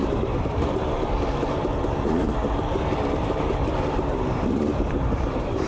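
2022 KTM 250 XC two-stroke dirt bike engine being ridden, its revs rising and falling again and again as the throttle is worked.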